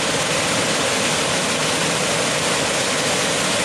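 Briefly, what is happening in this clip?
A waterfall rushing steadily, a dense, even roar of falling water.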